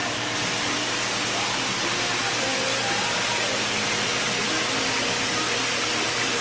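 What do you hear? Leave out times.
A steady, even hiss with a faint hum under it.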